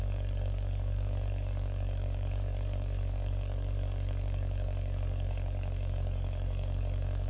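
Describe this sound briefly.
A few sharp clicks and knocks.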